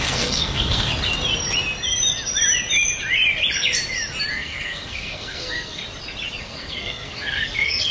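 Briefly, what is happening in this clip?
Small songbirds chirping and twittering faintly, in spells of quick, high notes with quieter stretches between.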